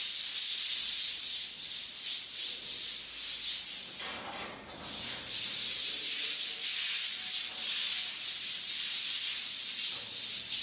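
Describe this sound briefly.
Sandpaper scraping by hand over dried wall putty, two people sanding at once in quick back-and-forth strokes, smoothing the putty coat level before primer and paint.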